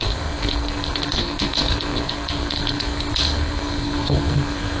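Typing on a computer keyboard: a quick, uneven run of keystrokes that stops about three and a half seconds in, then a single duller knock about a second later, over a faint steady hum.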